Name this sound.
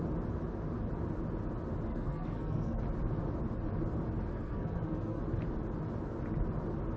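car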